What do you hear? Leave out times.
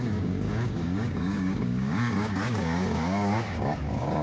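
Trail motorcycle engine running.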